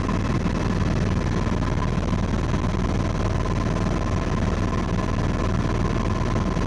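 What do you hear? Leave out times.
Tour helicopter's engine and rotor noise heard inside the cabin in flight: a steady loud drone with a fast low throb from the rotor and a thin steady whine.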